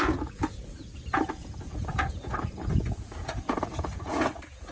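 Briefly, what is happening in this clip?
An elephant's trunk rummaging in a galvanised metal bucket of food, with irregular clinks, knocks and rustles as the food is scooped against the metal.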